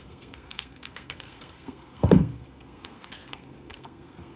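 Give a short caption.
Scissors snipping open a plastic drink-mix stick packet, with sharp clicks and crinkling of the wrapper.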